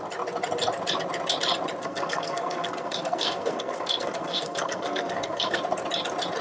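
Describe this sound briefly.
Computerised sewing machine stitching a decorative flower pattern with a twin needle.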